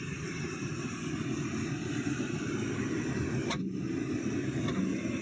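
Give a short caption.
Antique flywheel stationary engines running with a steady low rumble.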